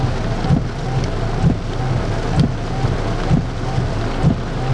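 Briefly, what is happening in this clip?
Heavy rain on a car.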